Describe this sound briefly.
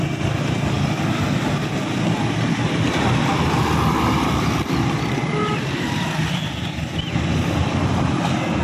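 Road traffic running steadily close by, cars and motorcycles with a continuous low engine drone.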